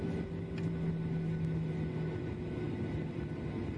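Steady airliner in-flight drone: a constant engine noise with a low hum, the lowest hum tone dropping out a little past halfway.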